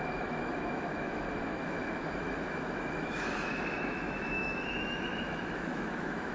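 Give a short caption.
Moscow Metro train running along the station platform: a loud, steady rumble of wheels and motors.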